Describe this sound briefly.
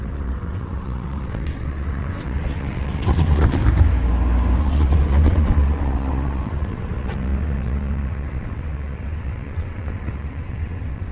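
Road traffic: a motor vehicle passes on the street.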